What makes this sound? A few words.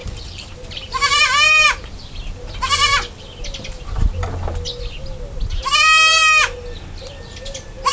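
goat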